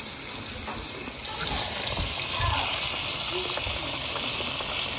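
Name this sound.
frying oil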